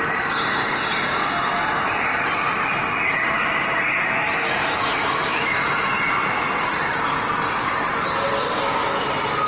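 Steady outdoor background noise with faint bird calls.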